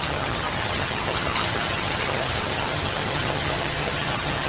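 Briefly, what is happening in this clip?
Steady rain falling: an even hiss with many small drop ticks, and a low rumble underneath.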